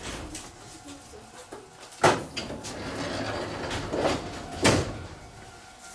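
Sliding doors of a Shizuoka Railway 1000 series train working: two heavy thuds about two and a half seconds apart, with a rushing noise between them.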